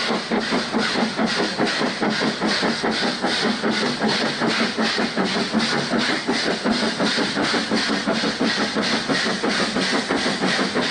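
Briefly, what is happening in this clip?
Two steam locomotives working a double-headed train, LMS Jubilee 4-6-0 45690 Leander and LMS 8F 2-8-0 48151.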